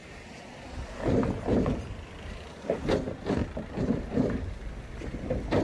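Cars driving over the wooden plank decking of a disused railway level crossing, the boards clunking and clattering under the wheels several times over the low noise of the cars going by. The clatter comes from the worn timber boards between the rails.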